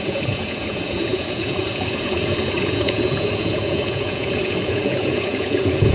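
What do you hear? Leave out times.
Scuba breathing heard underwater.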